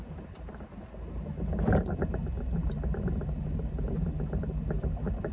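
3.0-litre four-cylinder MerCruiser petrol inboard with Alpha One sterndrive running at low speed, with a single sharp clunk about two seconds in as the single-lever control is put into gear. After it the engine runs a little louder with a rapid, even ticking.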